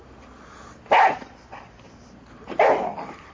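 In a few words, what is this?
dog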